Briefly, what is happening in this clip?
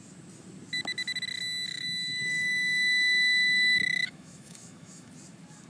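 Garrett Pro-Pointer pinpointer beeping on a buried coin.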